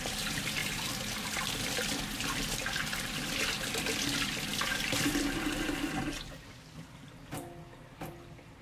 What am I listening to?
Wash hands
People wash the hands at the faucet.
Faucet, Hands, Wash